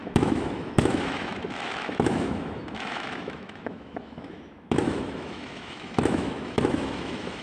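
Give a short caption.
Aerial firework shells bursting: a string of sharp bangs at uneven intervals, several in quick clusters, each trailing off slowly.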